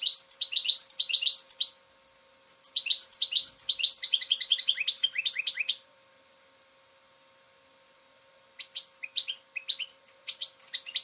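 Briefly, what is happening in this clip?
European goldfinch singing.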